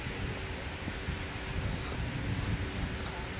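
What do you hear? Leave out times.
Outdoor background noise.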